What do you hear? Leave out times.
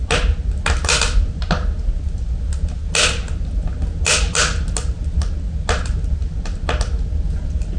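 Fire in a home fireplace crackling: irregular sharp pops and snaps, a few much louder than the rest, over a low steady rumble.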